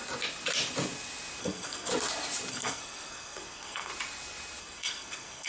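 Scattered light clicks and taps of small parts being handled: flanged oilite bronze bushes pushed into the oversized holes of a 3D-printed PLA drill-stand carriage. The sharpest click comes about half a second in, with a few more spread through the rest.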